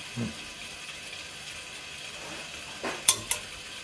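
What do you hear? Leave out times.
Steady rushing hiss of a fume hood's extractor fan, with a scattering of light clicks and taps from glassware and fittings being handled.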